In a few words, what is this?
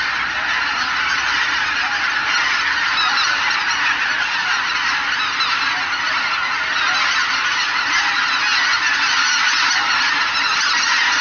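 geese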